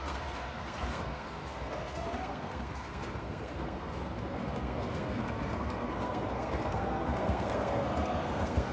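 MTH O gauge model subway trains running on the track: a steady rolling rumble with small clicks that grows louder over the last few seconds as a train passes close, and a faint rising whine about two seconds in.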